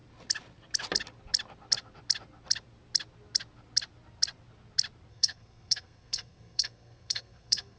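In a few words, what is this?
chipmunk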